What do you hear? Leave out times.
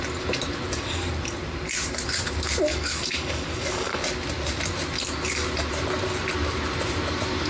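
Close-miked eating sounds: chewing steak with small wet mouth noises, and scattered sharp clicks of a metal fork against the board, a few of them louder.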